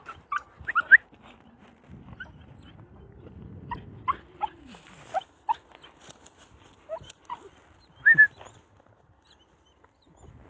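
Small white dog whimpering in short, high cries: a quick run of them in the first second or so, single cries scattered through the middle, and one louder cry near the end.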